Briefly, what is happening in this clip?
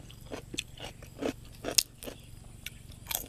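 A person chewing crunchy food close to the microphone, with irregular crisp crunches and bites throughout: pork cracklings and raw vegetables eaten with rice noodles.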